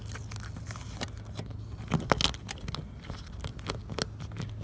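3M aluminium foil tape crinkling and crackling as it is handled and its paper backing is peeled off by hand: a run of irregular sharp crackles, loudest about two and a half seconds in.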